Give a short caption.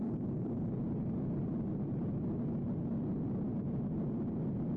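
Cabin noise of a Boeing 737-800 with its CFM56-7B turbofan engines at high power during takeoff and the initial climb: a loud, steady low rush of engine and airflow.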